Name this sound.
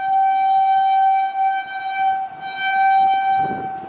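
train horn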